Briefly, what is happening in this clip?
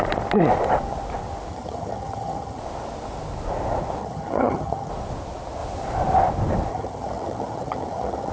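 Footsteps and rustling through tall dry grass.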